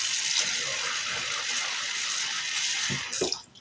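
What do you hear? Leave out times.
Bathroom sink tap running steadily.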